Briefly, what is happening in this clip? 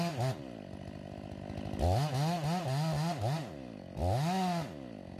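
Stihl MS 500i fuel-injected two-stroke chainsaw idling and revved briefly.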